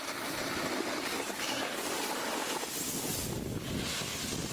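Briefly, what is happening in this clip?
Snowboard riding downhill: the steady scrape and rumble of a board's base and edges over hard-packed snow, mixed with wind rushing over the microphone, which gusts into low rumbles now and then.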